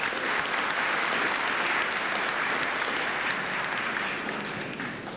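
Audience applauding, a steady dense clapping that eases off near the end.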